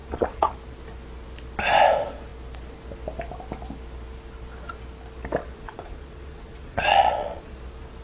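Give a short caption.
Small plastic yogurt-drink bottles clicking faintly as they are handled.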